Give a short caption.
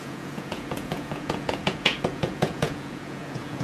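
Irregular light taps and clicks of a brush dabbing oil paint onto a stretched canvas, over a steady low hum.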